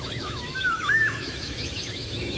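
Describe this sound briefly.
Woodland birds chirping.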